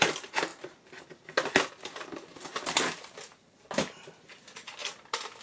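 Packaging being cut open to free a new toy blaster from its retail box: an irregular run of sharp clicks, snaps and crinkles, with a brief lull a little past the middle.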